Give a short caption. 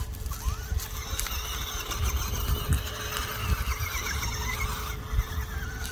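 RC rock crawler with a Castle 2280kv Slate brushless motor driving over rocks and dry leaves: a thin motor and gear whine that rises and falls with the throttle, over stretches of crackling from the tyres on the ground litter.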